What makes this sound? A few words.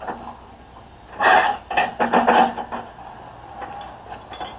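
metal parts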